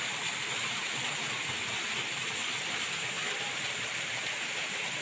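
Steady rush of water from a small waterfall cascading down rock, even and unbroken.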